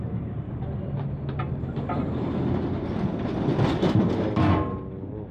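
A large aluminium lid scraping and clanging shut on a big cooking pot, loudest between about three and a half and four and a half seconds in, with a ringing clang at the peak. Earlier come a few light metal clinks of a ladle and steel plate, over steady street-market background noise.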